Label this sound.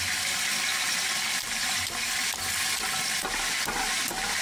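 mortar and pestle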